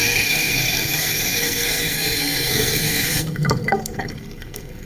Sound effects > Objects / House appliances
20250516 1603 tap phone microphone
recording, field, atmophere